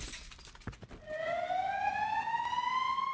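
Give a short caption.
A brief screech.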